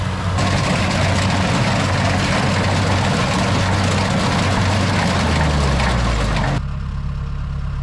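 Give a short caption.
Rice combine harvester's engine running steadily, a low hum under a wide hiss of machine noise.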